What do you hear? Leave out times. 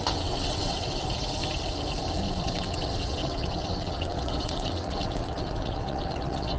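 Oil sizzling and crackling as it heats in a seasoned black steel wok, over the steady rush of a gas wok burner.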